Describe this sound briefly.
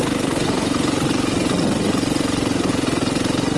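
KTM dirt bike engine running steadily under way.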